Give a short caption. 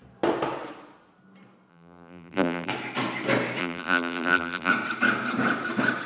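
Jeweller's saw cutting through a strip of silver sheet on a wooden bench pin.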